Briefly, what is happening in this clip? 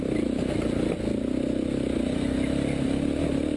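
Yamaha Warrior 350 ATV's single-cylinder four-stroke engine running under load, its pitch rising and falling with throttle and gear changes, with the machine rattling over rough ground.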